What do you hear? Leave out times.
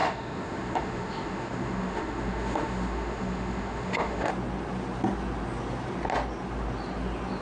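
Small cardboard product box handled and turned in the hand: about seven sharp taps and clicks.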